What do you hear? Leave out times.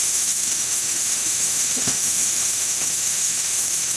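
Fried rice sizzling steadily in a frying pan on a gas stove, with a few faint knocks now and then.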